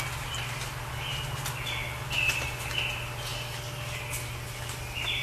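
A small songbird calling a string of short, repeated notes in a dawn chorus, over a steady low rumble, with scattered sharp ticks.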